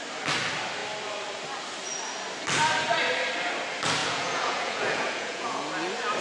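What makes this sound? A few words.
basketball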